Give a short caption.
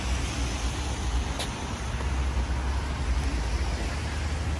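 Steady traffic noise from cars on a wet road, with a low rumble underneath.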